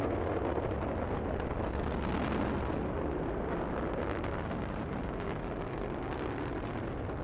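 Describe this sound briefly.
Delta rocket's main engine and strap-on solid rocket boosters firing during liftoff and ascent.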